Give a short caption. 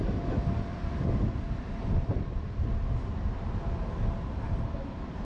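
Low, uneven rumble of city street traffic, with a faint steady hum running under it.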